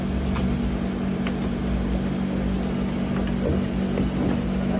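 Commercial dough mixer's electric motor running with a steady hum as its hook turns through flour and dough, with a few light clicks and taps over it.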